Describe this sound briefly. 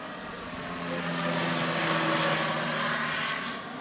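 Giant-scale radio-controlled AgustaWestland AW139 model helicopter flying by: a steady whine with rotor noise.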